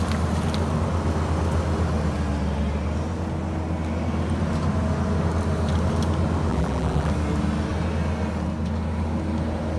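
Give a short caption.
Kubota SVL75 compact track loader's diesel engine running steadily under working load, its pitch shifting a few times.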